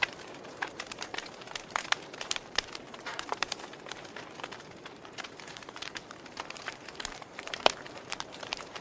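Wood fire in a fireplace crackling: irregular sharp pops and snaps from the burning logs over a soft steady hiss, with one loud pop about seven and a half seconds in.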